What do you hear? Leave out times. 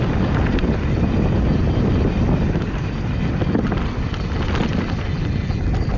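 Wind buffeting the action camera's microphone as a mountain bike rides fast down a dirt singletrack, with the tyres rolling over dirt and gravel and the bike rattling over bumps.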